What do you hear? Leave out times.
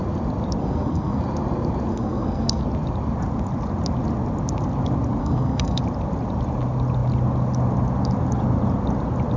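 A thin jet of rainwater spurting from a garden distribution pipe and splashing steadily onto wet soil at the base of a tomato plant, with a low hum that comes and goes underneath.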